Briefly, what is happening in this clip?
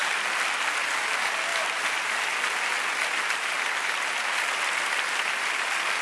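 A large audience applauding, dense steady clapping that neither builds nor fades.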